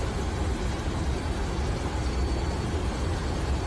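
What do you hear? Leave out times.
Steady flight-deck noise of an Airbus airliner on final approach: airflow and engine rumble, heaviest in the low end, with a faint high whine over it.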